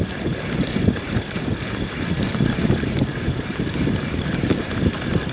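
Wind buffeting the microphone in a steady low rumble, with faint ticking from a spinning reel being cranked to bring the line in.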